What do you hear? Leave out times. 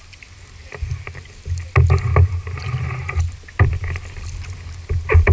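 Kayak paddles stroking through the water with swishing splashes, and several sharp knocks as the paddles are worked beside the plastic hull, over a low rumble of water on the hull.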